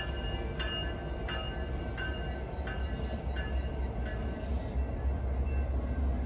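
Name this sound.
diesel locomotive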